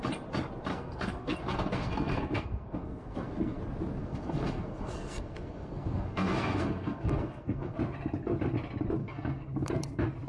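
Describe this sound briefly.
Summer toboggan sled running down its track, with a steady rumbling hum from the wheels and a rapid, irregular clacking as it passes over track joints.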